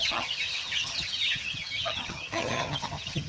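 A brood of gigante negro chicks peeping continuously in many short, high, falling cheeps while they peck at feed, with a hen clucking now and then. It grows louder near the end.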